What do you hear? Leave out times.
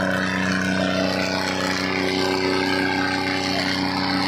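John Deere and Eicher tractor diesel engines running steadily at full load, pulling against each other in a tug-of-war with the John Deere's front wheels lifted. A crowd's noise is mixed in behind the engines.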